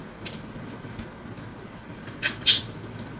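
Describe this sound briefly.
Eating and handling orange peels: scattered faint clicks and small wet smacks as the leftover orange flesh is pulled and scraped from squeezed peels with fingers and a small knife and eaten, over a faint low hum.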